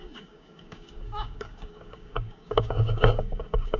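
Sounds of an outdoor basketball game on a concrete court: low thuds and scuffing footsteps, busiest in the second half, with a short squeak and faint distant voices.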